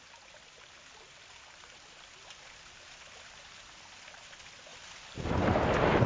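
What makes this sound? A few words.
thunderstorm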